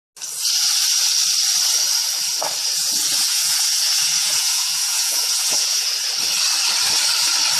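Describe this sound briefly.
Sliced button mushrooms sizzling as they fry in hot oil and masala paste in a steel pan.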